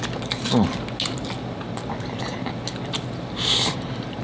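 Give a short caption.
Close-miked eating sounds of baked chicken and corn on the cob being chewed and bitten: scattered wet mouth clicks and smacks with a few short breaths.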